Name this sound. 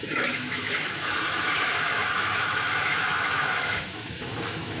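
pouring water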